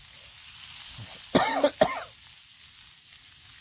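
Pork ribs sizzling steadily on a hot Blackstone flat-top griddle. A short, loud cough-like vocal sound breaks in about one and a half seconds in.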